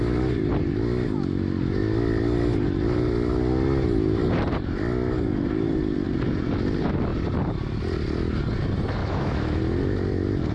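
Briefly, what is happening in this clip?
Single-cylinder pit bike engine heard from on the bike while it is raced, its revs rising and falling continuously as the throttle is opened and rolled off.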